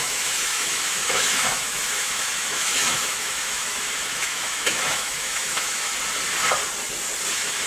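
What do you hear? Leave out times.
Chow mein noodles sizzling in a hot pan as they are stir-fried.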